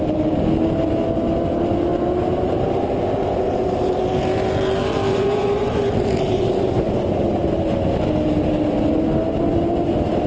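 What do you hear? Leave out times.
Charger-division race car's engine at racing speed on a short oval.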